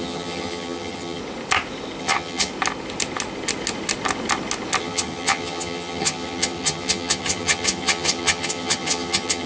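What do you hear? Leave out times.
Small toggle switch being flicked by hand, clicking.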